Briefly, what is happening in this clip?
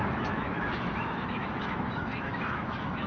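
Open-air sound of a youth soccer game: a steady rushing noise with faint, distant shouts and calls from the players, and a few light ticks.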